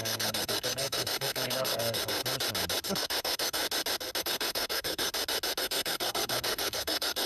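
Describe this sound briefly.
Spirit box sweeping rapidly through radio stations.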